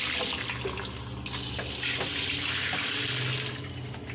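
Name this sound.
pouring water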